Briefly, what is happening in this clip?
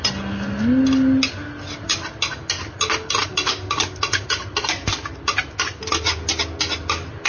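Metal spoon clinking and scraping against glass bowls, a quick series of sharp taps as seasoning is scooped and knocked off into the filling.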